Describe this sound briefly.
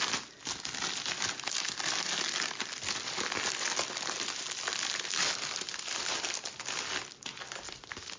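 Plastic postal mailer and padded envelope crinkling and rustling as they are pulled open and a diamond painting kit in clear plastic wrap is slid out.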